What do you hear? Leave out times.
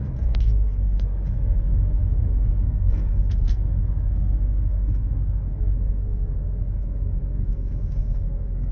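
A car being driven, heard from inside the cabin: a steady low rumble of engine and road noise, with a few brief clicks.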